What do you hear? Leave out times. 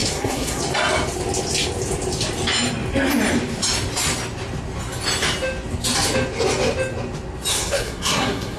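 Water rushing into the washer through the Maytag top-loader's fabric softener valve, switched on in the diagnostic test.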